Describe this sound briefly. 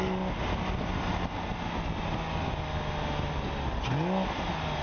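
A 2003 Porsche 996 Carrera's flat-six engine through "Gundo-Hack" modified mufflers, accelerating hard.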